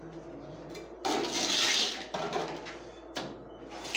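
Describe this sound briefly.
Trowel scraping wet cement mortar, taking it up from a pan and working it onto a block wall around a flush socket box: a series of rough scraping strokes.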